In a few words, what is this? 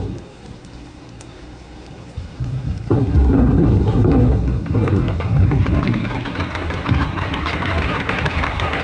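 applause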